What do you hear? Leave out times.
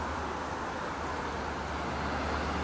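City road traffic: a steady wash of cars and buses passing, swelling louder as nearer vehicles go by.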